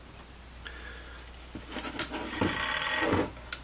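Hands handling a small plywood resistor-load box: a rustling scrape of about a second, with a few sharp clicks, about two seconds in, over a faint steady hum.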